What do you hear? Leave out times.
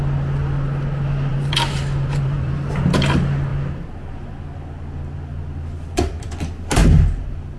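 A few sharp clicks and knocks.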